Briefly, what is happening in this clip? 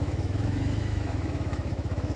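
Motorcycle engine running steadily while riding along a dirt track, with a fast, even pulsing.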